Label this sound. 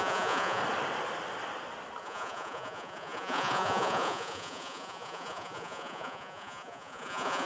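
sea waves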